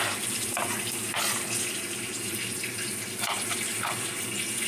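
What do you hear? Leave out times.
Chef's knife dicing tomatoes on a wooden cutting board: irregular sharp knocks of the blade hitting the board, more than a dozen.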